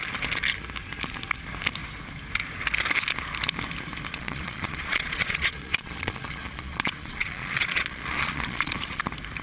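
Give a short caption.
A dishwasher's motor hums steadily from inside the machine.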